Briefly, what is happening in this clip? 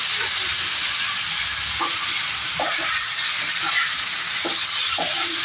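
Boiled bottle gourd sizzling in hot oil in a wok, the sizzle slowly dying down.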